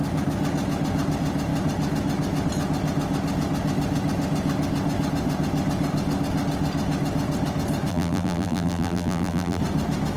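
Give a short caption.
Diesel engine of a Pakistan Railways HBU-20 locomotive idling steadily with a fast pulsing beat while the locomotive is turned on a turntable.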